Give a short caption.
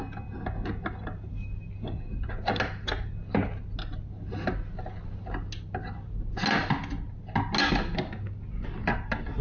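Metal parts of a Retrol SE-02 model steam engine clicking and clinking as its flywheel is handled and fitted onto the flywheel shaft.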